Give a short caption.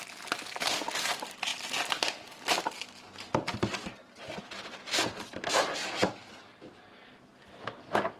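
A sealed 2011-12 Panini Dominion hockey-card box being opened by hand: its wrapping and packaging crinkle and tear in irregular bursts with short pauses.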